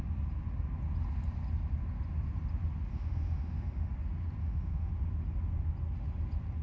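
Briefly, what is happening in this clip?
Wind rumbling steadily on the microphone.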